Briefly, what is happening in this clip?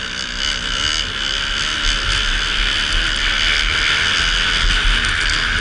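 Dirt bike engine running hard and steady as it tows a skier over snow, with wind buffeting the microphone in gusty low rumbles.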